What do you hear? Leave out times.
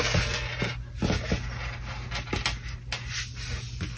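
Plastic pony beads and string handled while beads are threaded by hand: scattered light clicks and short scratchy rustles.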